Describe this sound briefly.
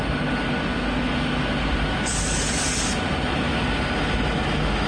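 Class 91 electric locomotive powering up.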